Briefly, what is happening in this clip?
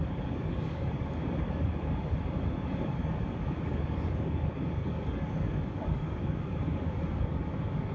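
Cabin noise inside an Airbus A320-232 climbing after takeoff: the steady drone of its IAE V2500 turbofan engines and rushing air past the fuselage, with a few faint steady hums.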